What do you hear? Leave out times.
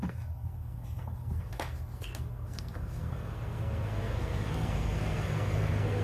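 Light clicks and knocks of parts being handled and fitted as a backpack brush cutter's engine is reassembled by hand, over a steady low hum.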